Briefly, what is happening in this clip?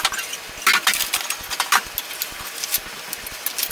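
Hands unpacking CPU-cooler hardware: small metal mounting brackets and screws clinking and clicking on a desk, with paper and plastic packaging rustling.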